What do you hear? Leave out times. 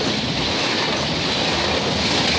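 Indian Railways express passenger trains running past close by at speed, with the steady rumble and clatter of coaches over the rails.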